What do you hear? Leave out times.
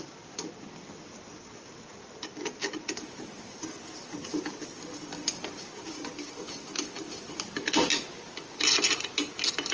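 Small painted steel and chrome parts of a Doepke Jaguar XK120 toy car being handled and screwed together: scattered light metallic clicks and taps of a screwdriver and parts, with three sharper clicks spread through.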